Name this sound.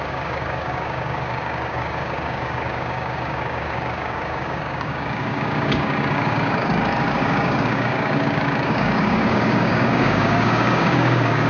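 tractor engine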